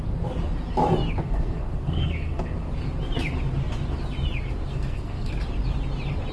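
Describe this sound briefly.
Chickens and small birds chirping in the background, with a low hum and a few sharp clicks of handling.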